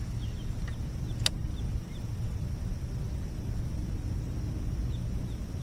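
Steady low rumble with a faint steady high hiss over it, a few faint bird chirps, and a single sharp click about one and a half seconds in.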